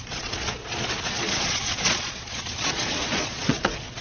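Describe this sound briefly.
Plastic mailer bag and packing material crinkling and rustling as a parcel is unwrapped by hand.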